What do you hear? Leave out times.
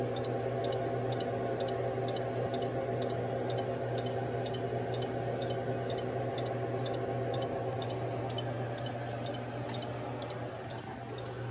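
Steady electrical hum and whir from a powered machine control cabinet housing a running Magnetek 503 (DS309) AC drive.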